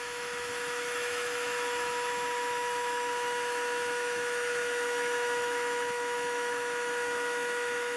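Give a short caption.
CNC router spindle running with a steady high whine while its bit cuts through 3/4-inch foam PVC, with a dense cutting hiss throughout.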